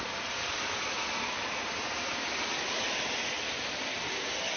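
Steady rushing hiss of a freight train's wheels on the rails, heard at a distance as the train moves away.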